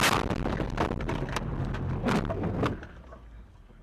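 A car crash: a loud bang, then a run of crunching, clattering impacts for about three seconds that stop abruptly.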